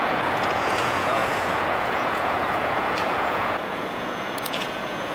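Steady city traffic noise, with one short click about four and a half seconds in.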